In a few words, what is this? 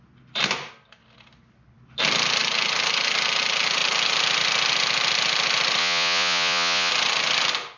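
impact wrench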